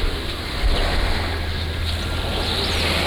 Nangan Township, Taiwan - On the coast
Sound of the waves, Electric box noise
連江縣, 福建省, Mainland - Taiwan Border, 15 October 2014